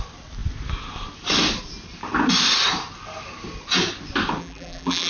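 A man breathing forcefully, with four sharp, hissing breaths about a second or so apart, one with each press of a 16 kg kettlebell overhead.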